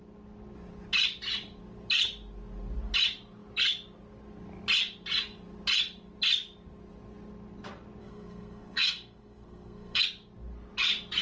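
Budgerigar chirping: short sharp calls, one at a time every half second to a second or so, with a quick run of four near the end.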